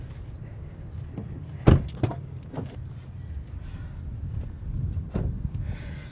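Knocks and thumps from a car door and seat while sneakers and a water bottle are handled and picked up off the seat. The sharpest knock comes about one and a half seconds in, with a few lighter ones after it, over a steady low rumble.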